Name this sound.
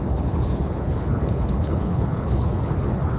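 birds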